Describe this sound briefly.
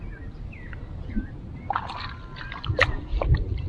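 A hooked guapote splashing and sloshing at the surface of shallow water as it is pulled in on the line.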